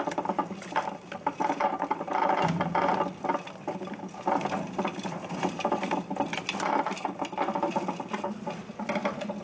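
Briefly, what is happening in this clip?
Blue plastic exercise wheel spinning with several white-footed mice running in it at once: a continuous, uneven clicking and rattling of the wheel, mixed with the patter of small feet.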